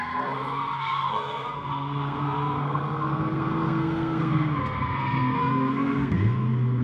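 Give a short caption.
A BMW E46 drift car sliding sideways, its engine revving hard, the revs climbing and dropping again and again, over a wavering tyre squeal.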